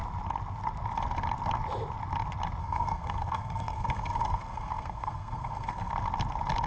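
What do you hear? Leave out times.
Rattle and rumble of a ride over a rough forest dirt track, with a steady whine and many irregular knocks from bumps.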